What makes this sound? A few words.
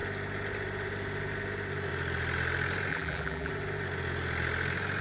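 tractor engine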